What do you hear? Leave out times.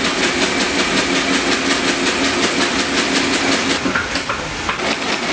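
Heavy industrial boot sole-stitching machine running, a fast, even mechanical clatter of stitch strokes as it sews through the boot's sole edge. It stops briefly a few times and starts again.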